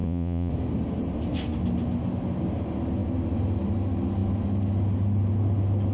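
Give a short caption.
W.G. Bagnall 0-6-0 diesel-mechanical shunter's engine running under power as it moves a coal wagon.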